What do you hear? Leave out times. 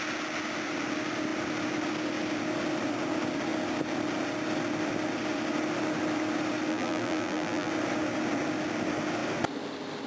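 Combine harvester running steadily as its unloading auger empties shelled maize into a grain trailer.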